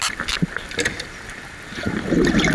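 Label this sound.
scuba regulator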